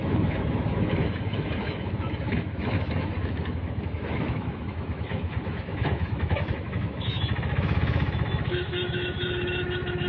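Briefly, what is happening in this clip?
Auto-rickshaw engine running with road noise while riding along.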